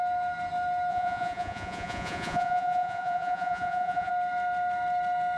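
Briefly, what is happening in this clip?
Horn of an Indian Railways WDP-1 diesel locomotive sounding two long blasts on one steady note.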